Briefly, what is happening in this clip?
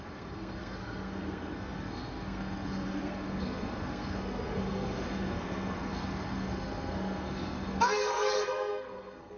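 Melbourne suburban electric train: a steady hum.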